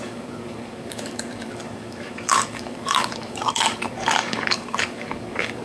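Stainless knife and fork clicking and scraping against a ceramic plate while cutting up baked salmon, a quick run of sharp clicks starting about halfway through.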